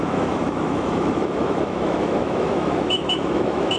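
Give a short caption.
Several motorcycle engines running steadily on the move.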